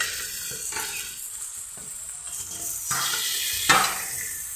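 Marinated chicken pieces being spooned from a steel bowl into a hot pot, sizzling as they go in, with spoon scraping on steel and a sharp metal clank about four seconds in.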